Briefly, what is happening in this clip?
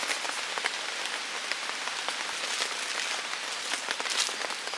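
Steady rain, with many sharp single drops hitting close by.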